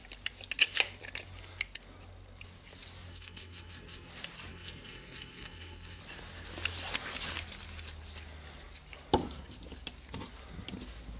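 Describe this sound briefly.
Irregular small metal clicks and clinks as the steel plates and bolts of a bearing separator are handled and fitted around a bearing.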